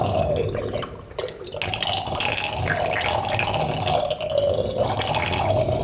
Volmerange-les-Mines, France - Vomiting tube
Into the underground iron mine. This is a place I know as the farting tube. Water is entering into a small tube, below a concrete wall. A small vortex makes farts. But today, there's very much more water as habitually, essentially because it's raining a lot since 2 months. Lot of water means this tube is vomiting. Indeed, water constantly increases and decreases, making this throw up belching sounds. Is this better than farting ? Not sure !